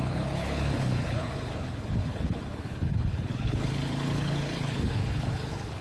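A vehicle engine running, a steady low hum, with a few sharp knocks near the middle.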